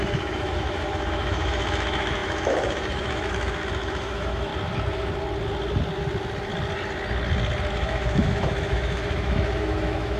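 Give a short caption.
The SeaLion 2000 catamaran car ferry's diesel engines running with a steady drone as it manoeuvres astern to dock, under a low rumble.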